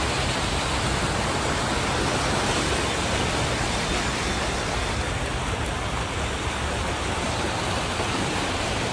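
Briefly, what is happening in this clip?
Heavy rain and running floodwater make a dense, steady rushing noise.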